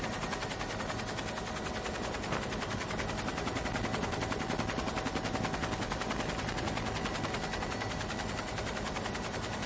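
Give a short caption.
Helicopter heard from inside the cabin.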